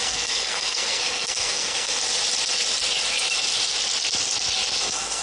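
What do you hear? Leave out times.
Sticky soy-and-honey sauce sizzling in a frying pan of chicken wings: a steady hiss with scattered small ticks.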